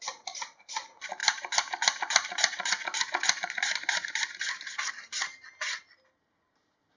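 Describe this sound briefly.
Raw potato sliced thinly on a handheld mandoline slicer.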